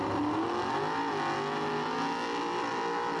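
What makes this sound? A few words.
drag car engine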